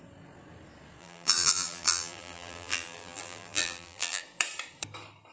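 A steel spoon clinking and scraping against stainless steel bowls as mango pulp is scraped out of one bowl into another. It is a series of sharp metallic clinks, about ten in all, starting about one and a half seconds in.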